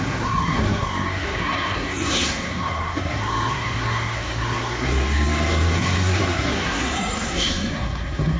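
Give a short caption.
Heil automated side-loader garbage truck working: its diesel engine runs throughout, with repeated sharp hisses and clanks from the air system and the lifting arm.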